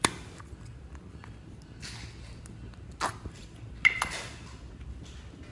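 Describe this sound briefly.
A plastic slime container being opened and emptied: a series of separate sharp plastic clicks and snaps.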